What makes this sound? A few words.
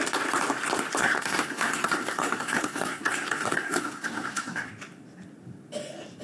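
applause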